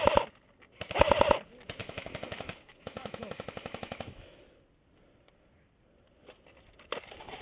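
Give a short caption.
Airsoft electric rifle (a Cyma AK74M replica) firing full-auto.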